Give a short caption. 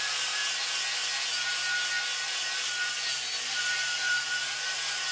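Electric angle grinder with a flap disc grinding steel, running without a break, with a steady high whine that wavers slightly as the disc bears on the metal.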